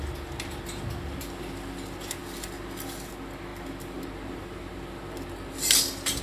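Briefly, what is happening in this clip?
Metal telescopic drawer channel being slid and pulled apart by hand: light metallic clicks and rattles.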